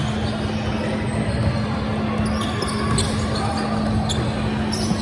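Basketball bouncing on the court during play, with scattered sharp ticks over a steady low hum.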